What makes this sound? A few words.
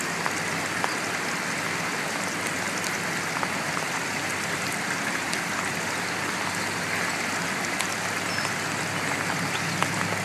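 creek and rain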